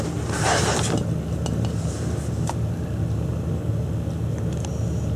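A brief rustle about half a second in, then a few scattered light clicks and clinks, over a steady low hum, as a cat rubs against a wall clock. The clicks are irregular, not an even tick.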